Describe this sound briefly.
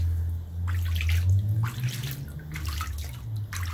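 Water splashing and sloshing in a shallow folding pet pool, stirred by a hand and a small dog's legs, in a string of separate splashes.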